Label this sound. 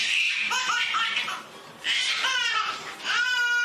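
baby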